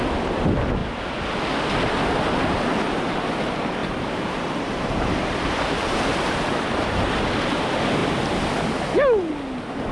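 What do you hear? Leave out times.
Whitewater of a long river rapid rushing and churning steadily, with wind noise on the microphone.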